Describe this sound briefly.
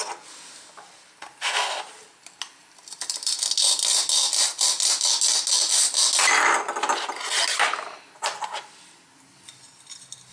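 Plastic toy food pieces and a plastic cutting board handled on a tabletop: irregular clacks and knocks.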